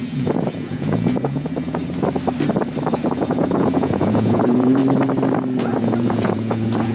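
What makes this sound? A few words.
vehicle engine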